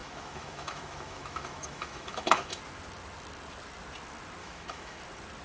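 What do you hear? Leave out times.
Scattered small clicks and taps of a screwdriver working the screws out of a pinball machine's plastic cannon housing, with metal and plastic knocking now and then.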